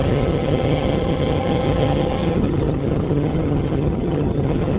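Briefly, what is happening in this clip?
Honda CBR 600 F3's inline-four engine pulling at road speed under heavy wind rush, its note climbing slowly in pitch.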